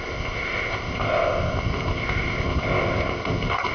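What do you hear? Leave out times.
Mountain bike rolling along a dirt singletrack.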